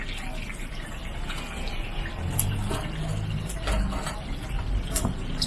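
Scallion pancakes sizzling as they fry in oil in a wide shallow pan, a steady faint crackle with a few sharp clicks scattered through it.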